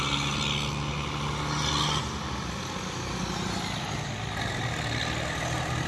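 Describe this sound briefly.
Heavy 80 hp Hindustan tractor diesel engines running steadily on the road while hauling sugarcane trailers, the engine note growing louder as they draw near. A short high-pitched squeal comes late on.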